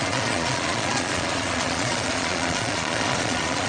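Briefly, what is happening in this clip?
Forage chopper running steadily with nothing fed into it, its motor and cutter drum a continuous machine noise: started and ready, waiting for the grass to go in.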